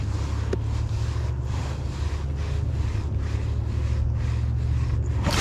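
Wind buffeting the microphone in a steady low rumble, over the faint, evenly pulsing whir of a bait-finesse baitcasting reel being cranked through a retrieve. A short, louder rustle comes near the end.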